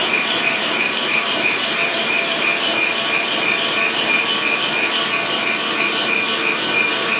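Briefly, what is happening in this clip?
K'NEX motor driving an inverted helix ball lift, a steady buzz with a fast, even pulsing from the running mechanism.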